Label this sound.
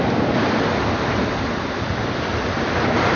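ocean surf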